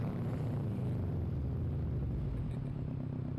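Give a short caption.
2011 Subaru WRX STI's turbocharged flat-four running loud against its two-step launch-control rev limiter, stuttering with rapid regular cuts.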